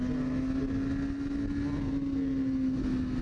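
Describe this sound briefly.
BMW S1000RR inline-four sportbike engine running at steady cruising revs, its pitch drifting slowly up and down, with wind noise on the bike-mounted microphone.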